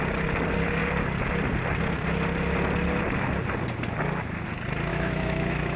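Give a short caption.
Racing kart's engine heard from on board under throttle. Its pitch rises along each straight and drops back for the corners several times.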